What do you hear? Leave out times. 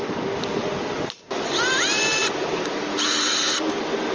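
Cordless drill boring into a broken bolt seized in an outboard motor's bracket, run in short bursts.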